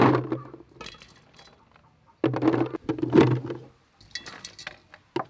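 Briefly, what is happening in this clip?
Small green jujube fruits poured and dropped by hand into a clear plastic jar, clattering in against the plastic and each other in several separate bursts of knocks and clicks.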